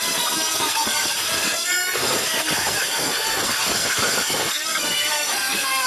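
Dremel rotary tool grinding metal, elongating drilled bolt holes into slots. It makes a high whine that wavers in pitch, dipping about two seconds in and again near the end.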